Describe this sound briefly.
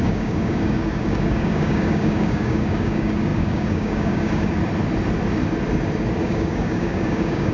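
Steady cabin noise inside an Airbus A320 on final approach: engine and airflow rumble with a constant low hum.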